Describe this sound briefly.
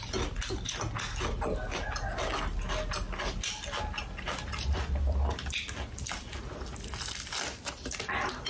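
Close-miked chewing and crunching of fried quail, a dense run of quick crackling clicks and wet mouth sounds.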